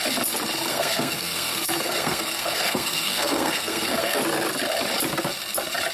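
Two plastic-and-metal Beyblade Burst spinning tops, Griffin Dragoon and Golem Behemoth, whirring as they spin across a plastic stadium floor. Many small clicks and knocks run through it as they clash and scrape against each other and the stadium.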